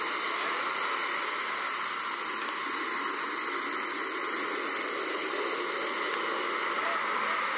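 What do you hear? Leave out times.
JetCat 200 model gas turbine in a BVM Ultra Bandit radio-controlled jet, running at low power while it taxis on the ground. It is a steady rushing hiss with a thin high whine that drifts in pitch.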